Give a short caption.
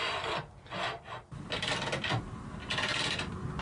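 Ratcheting wrench clicking in quick runs as the carriage bolts holding a Granberg Alaskan chainsaw mill's aluminium rails are loosened and tightened, with metal scraping and knocking as the rails are slid and handled.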